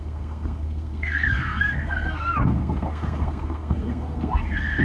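A child squealing in play: two long, high-pitched, wavering squeals, the first sliding down in pitch at its end.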